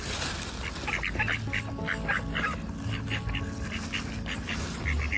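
Mallard ducks calling in a long run of short, rapid quacks.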